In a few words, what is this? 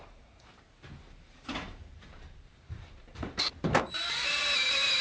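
drill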